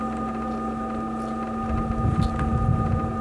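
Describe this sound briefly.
A steady mechanical hum of several held tones over a low, fluctuating rumble, with a few faint clicks.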